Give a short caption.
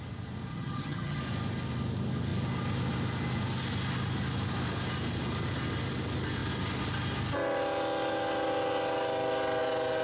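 Norfolk Southern freight train passing at speed.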